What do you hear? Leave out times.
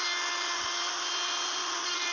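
Handheld electric wood router running and cutting grooves into a wooden door panel: a steady high motor whine over the rasp of the bit in the wood.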